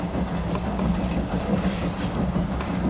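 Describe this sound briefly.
Strasburg Rail Road steam passenger train rolling on the track: a steady low rumble with occasional sharp clicks of wheels over rail joints. A steady high buzz runs underneath.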